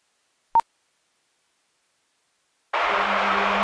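A single short, pure beep under a second in, then silence; about three seconds in, a steady arena crowd din starts suddenly.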